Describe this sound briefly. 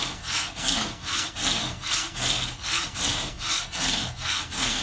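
Wooden frame saw ripping lengthwise through a thick block of wood, in a steady rhythm of back-and-forth strokes.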